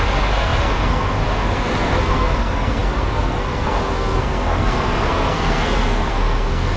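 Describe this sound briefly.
Road and traffic noise from a car driving through city streets.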